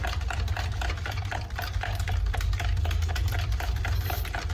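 Light, quick clicks and taps, several a second at an uneven pace, over a low steady hum.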